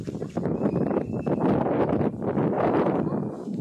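Wind rushing over the microphone in uneven gusts, with a rustle of grass and crop leaves.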